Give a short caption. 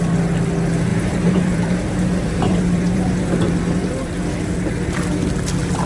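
Steady low hum of a boat motor running.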